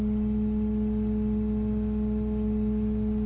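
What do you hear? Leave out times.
Self-propelled sprayer's engine running steadily at low speed, heard from inside the cab as a constant, even hum that doesn't change pitch as the machine creeps forward.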